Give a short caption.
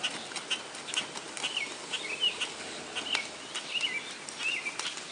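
Hoofbeats of a Quarter Horse gelding moving under a rider on soft arena sand, with a steady run of short, high chirps throughout.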